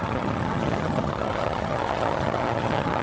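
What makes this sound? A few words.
aircraft engine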